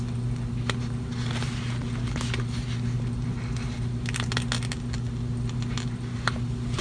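Sheets of paper planner stickers being handled: light rustling and crinkling with scattered small taps, heaviest near the end, over a steady low hum.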